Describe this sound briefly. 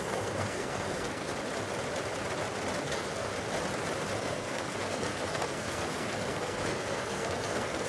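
Steady, even rushing noise of heavy rain and a debris flow running down a rocky mountain gully, with no single impacts standing out.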